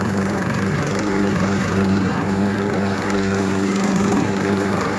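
Walk-behind rotary lawn mower's small single-cylinder engine running steadily at constant speed, with fogging solution fed into its exhaust to make mosquito fog.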